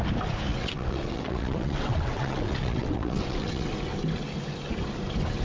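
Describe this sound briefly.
Wind buffeting the microphone over sea water on a boat, with a few short clicks and knocks as the livewell hatch is handled and a dip net is worked through the bait well for a pilchard.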